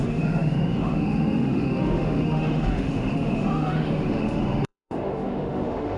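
Running noise inside a Pilatus Railway electric cog-railway car on the climb, a loud steady rumble with passengers' chatter over it. The sound breaks off for an instant about five seconds in, then a similar steady noise resumes.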